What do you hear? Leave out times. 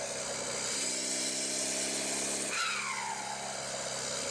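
Straight-piped, decatted turbo-back exhaust of a Škoda Fabia vRS 1.9 TDI PD diesel with a hybrid turbo, heard at the tailpipe while driving hard.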